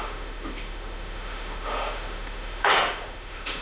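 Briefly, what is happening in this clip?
Tableware and bottles knocked and set down on a table: about five separate knocks and clinks.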